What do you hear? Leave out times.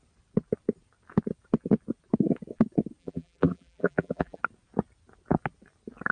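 Large-intestine gurgling: a rapid, irregular run of short pops and gurgles.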